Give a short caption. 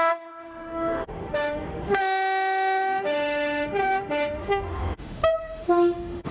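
Two-tone horns of British diesel trains sounding one after another. A Class 66 locomotive blows two long notes.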